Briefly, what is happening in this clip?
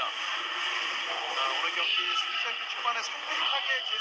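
Indistinct, overlapping voices in compressed broadcast audio, with no single clear speaker.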